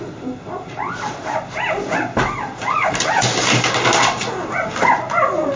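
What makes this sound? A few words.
puppy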